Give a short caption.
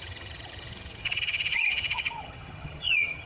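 Kingfisher calling.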